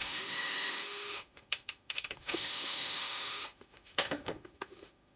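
Cordless power driver backing out cover screws: two runs of about a second each with a steady motor whine, then a few clicks and clinks as the cover and screws are handled.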